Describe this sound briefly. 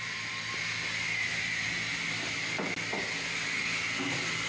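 Car-wash pressure-washer wand spraying steadily with a hiss over a low pump hum, the water striking the dusty body of a car.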